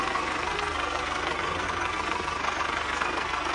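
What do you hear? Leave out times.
Miniature tractor running with a steady engine sound and a fast, even knock, starting abruptly.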